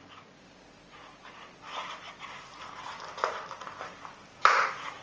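Black nylon belt holster being handled and folded by hand, its fabric rustling and scuffing in irregular bursts, with one sharp click near the end.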